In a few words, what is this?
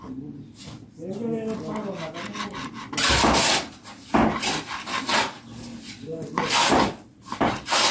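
pots and utensils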